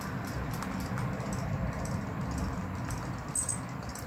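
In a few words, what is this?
toy motor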